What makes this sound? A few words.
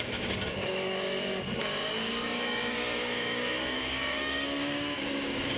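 race car engine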